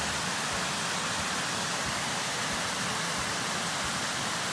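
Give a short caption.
A small stream rushing and cascading over rocks: a steady, even rush of water.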